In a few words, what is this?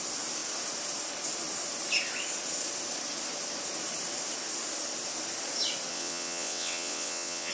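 bird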